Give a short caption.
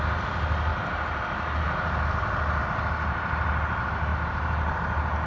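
Steady low drone of a vehicle driving slowly, engine hum and tyre noise running evenly without a break.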